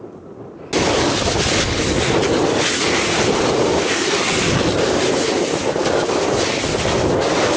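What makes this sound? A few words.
microphone noise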